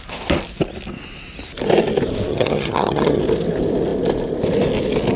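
A skateboard is set down with a couple of sharp clacks. From about two seconds in its wheels roll steadily on the asphalt road as it is ridden.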